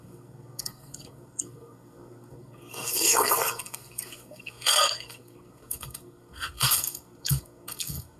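A metal fork on a ceramic plate while eating: a scrape about three seconds in, a sharp clink about five seconds in, then a few lighter clinks and dull knocks near the end.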